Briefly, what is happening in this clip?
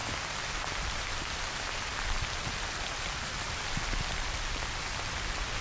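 Steady rain falling: an even hiss with louder single drops ticking now and then.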